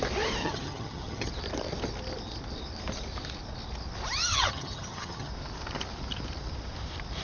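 Wind on the microphone as a steady low rumble. About four seconds in comes a single short call that rises and falls in pitch.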